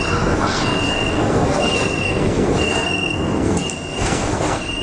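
Metro train door-closing warning: a high beep repeating about once a second while the car's doors slide shut, closing about four seconds in.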